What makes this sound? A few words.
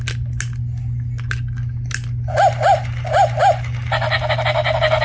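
toy dog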